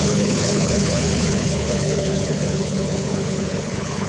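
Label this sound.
motor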